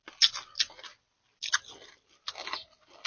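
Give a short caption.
A person chewing a mouthful of food close to the microphone.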